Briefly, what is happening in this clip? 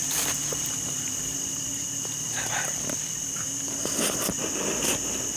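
Steady chorus of night insects, a continuous high-pitched trilling, with a few short sharp clicks and rustles scattered through it.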